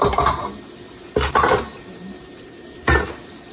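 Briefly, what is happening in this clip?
Measuring spoons and scoops clinking and scraping against glass storage jars and a stainless steel stand-mixer bowl while dry ingredients are scooped out, in scattered taps and knocks.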